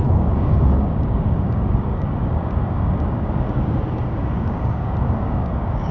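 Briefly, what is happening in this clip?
Wind buffeting the microphone outdoors: a steady rushing noise with a choppy low rumble.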